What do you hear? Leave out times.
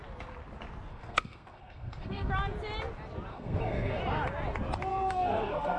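Voices of players and spectators talking around a baseball field.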